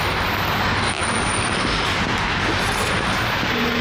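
Steady hiss of rain heard from inside a concrete parking garage, with a couple of faint clicks of footsteps.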